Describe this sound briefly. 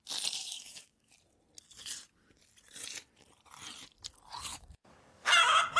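A run of farm-animal calls.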